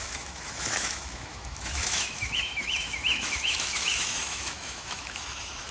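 Outdoor ambience: a bird gives a quick run of five or six short, identical chirps in the middle, over a low steady rumble and a couple of soft knocks.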